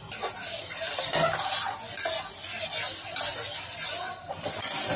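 Metal spoon stirring and scraping around a stainless steel pot of jaggery dissolving in hot water, with irregular clinks against the pot's sides and bottom.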